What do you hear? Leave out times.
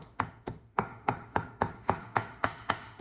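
Cleaver mincing raw meat on a wooden cutting board.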